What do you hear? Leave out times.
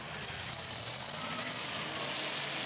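Several full-sized demolition derby cars' engines running hard and revving together, their pitch rising and falling over one another.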